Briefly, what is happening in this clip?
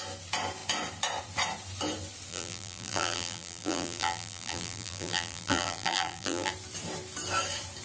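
A spatula scraping and stirring cooked rice with fried carrots around a Healux pan over high heat, in quick irregular strokes with sizzling from the hot pan.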